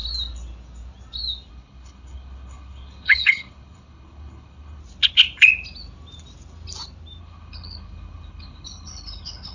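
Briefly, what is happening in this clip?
Yellow-vented bulbul singing.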